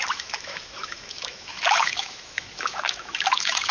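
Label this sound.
water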